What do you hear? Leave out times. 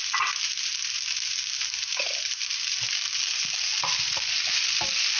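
Rice, diced carrot and ham sizzling in a non-stick frying pan while a wooden spatula stirs and scrapes, giving a steady hiss dotted with small taps.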